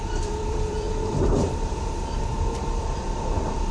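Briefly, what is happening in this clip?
Cab of an X60 (Alstom Coradia Nordic) electric commuter train pulling away from a station: the electric traction motors whine in several tones that rise slowly in pitch as the train gathers speed, over a steady running rumble and a constant high tone.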